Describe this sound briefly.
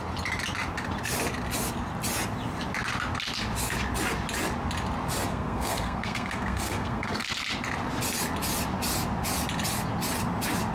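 Aerosol can of clear coat hissing in a long run of short spray bursts as a coat is laid onto a headlight lens.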